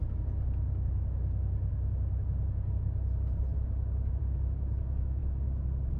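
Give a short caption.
Volvo semi-truck cruising on the motorway, heard from inside the cab: a steady low engine drone under tyre and road noise, with a few faint rattles.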